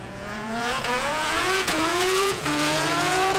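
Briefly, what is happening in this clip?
A performance car's engine accelerating hard.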